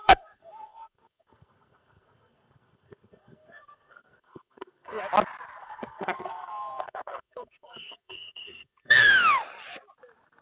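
Rugby league players shouting on the field: a sharp knock just after the start, a stretch of overlapping shouts in the middle, and a loud call falling in pitch near the end.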